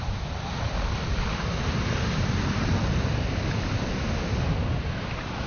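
Storm surf breaking and its foaming wash rushing across a flooded seafront promenade, a loud steady roar of water with heavy wind buffeting on the microphone.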